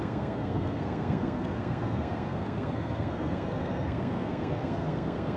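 Steady noise of ocean surf mixed with wind on the microphone, even throughout with no single wave or gust standing out.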